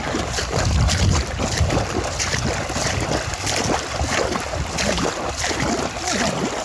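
Rapid, irregular splashing of feet running and wading through shallow water, with a continuous rush of disturbed water.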